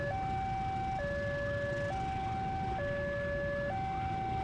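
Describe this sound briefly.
Indonesian railway level-crossing alarm sounding a loud two-tone signal, switching back and forth between a higher and a lower note at an even pace, over the low rumble of the KA Parcel freight train's wagons rolling past.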